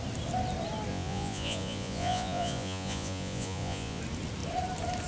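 A cat chewing dry kibble: faint, irregular crunches and clicks, the sharpest about five seconds in, over a steady low background rumble.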